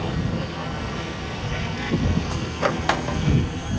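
Wind on the microphone, with distant voices of players and spectators on an open field. A few sharp clicks come about two and a half to three seconds in, and a thin high steady tone starts at about the same time.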